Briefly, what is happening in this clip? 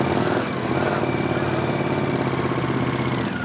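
Engine of an open three-wheeled car running at low revs, a steady idle as the car creeps forward and turns on gravel.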